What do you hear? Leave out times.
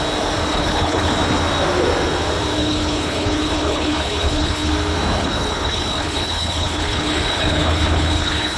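Eachine E129 micro RC helicopter hovering, its electric motor and spinning rotors giving a steady high whine that dips slightly now and then as it manoeuvres.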